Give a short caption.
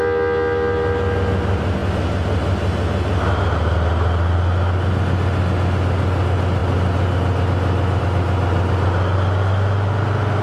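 DF200-7000 diesel-electric locomotive running, its engine drone growing louder.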